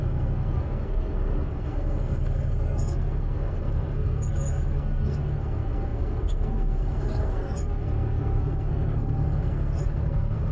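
Motor grader's diesel engine running steadily as the machine grades, with a few faint ticks and rattles over the low engine sound.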